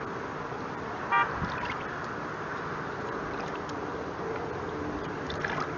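Steady outdoor background noise with a faint low hum, and one short high tone about a second in.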